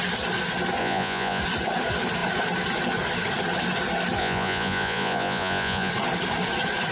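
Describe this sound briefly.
Bathroom sink tap running, a steady hiss of flowing water with a few faint splashes.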